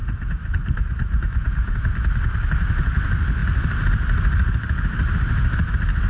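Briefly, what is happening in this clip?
Wind rushing over the camera's microphone during a skydive: a loud, steady rumble of air.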